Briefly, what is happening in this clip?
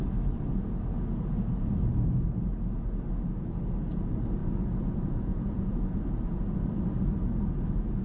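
Car driving along a road: a steady low rumble of engine and tyre noise.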